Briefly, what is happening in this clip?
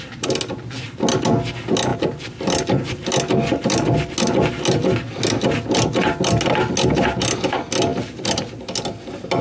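Hand socket ratchet clicking as a bolt on the front suspension is backed out.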